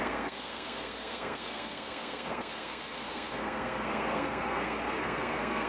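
Gravity-feed paint spray gun spraying the third coat of red base coat onto a spray-out card: a loud air hiss in three passes of about a second each, separated by two brief breaks.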